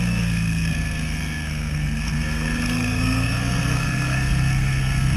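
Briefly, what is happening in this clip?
Motorcycle engine running under way, heard on board, its revs rising and falling several times as the rider accelerates and eases off, over a steady low rumble.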